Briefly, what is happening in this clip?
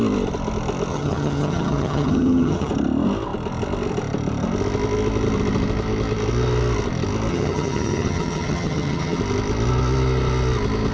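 2003 Honda CR125R's single-cylinder two-stroke engine being ridden, its pitch repeatedly rising and falling with the throttle.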